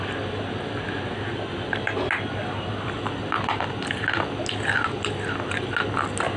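Teeth biting and crunching a piece of edible slate close to the microphone: a couple of sharp crunches about two seconds in, then a quick run of crisp crunching bites from about halfway.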